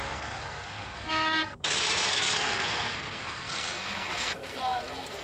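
A vehicle horn gives one short toot, about half a second long, about a second in, over a steady background of passing vehicles. The soundtrack then breaks off sharply and resumes as a noisy rumble.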